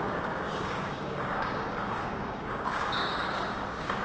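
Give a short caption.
Table tennis balls clicking off bats and tables in many short, irregular knocks from rallies at neighbouring tables, over a steady background noise.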